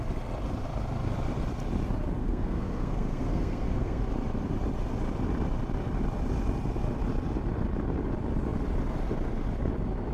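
Kawasaki Versys motorcycle riding at road speed: engine running under heavy, steady wind noise on the microphone.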